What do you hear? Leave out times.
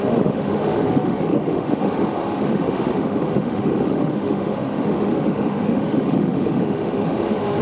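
Squirrel helicopter hovering, its turbine engine and rotor running steadily, with a thin high whine above the rotor noise.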